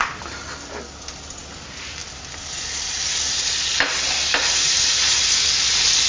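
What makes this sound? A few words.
frying food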